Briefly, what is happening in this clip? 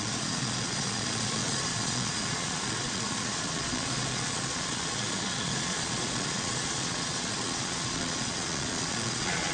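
Standing steam locomotive hissing steadily with steam.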